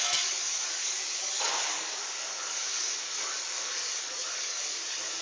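A brief knock at the start, then a loud steady hiss.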